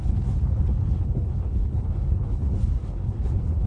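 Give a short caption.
A steady low rumble with a few faint clicks, and no voice.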